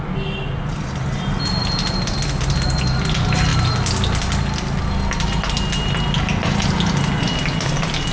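Vegetables frying in hot oil in a pan, with scattered sharp crackles and spits over a steady low hum.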